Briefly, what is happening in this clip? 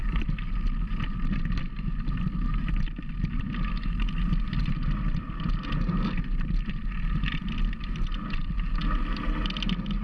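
Steady running noise of a moving vehicle: a constant low rumble with a few steady tones above it, unbroken throughout.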